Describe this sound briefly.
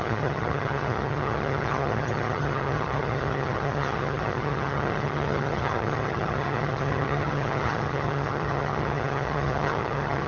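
Indian Railways express passenger coach running at speed, heard from inside at a barred window: a steady rush and rumble of wheels on rails with scattered clicks.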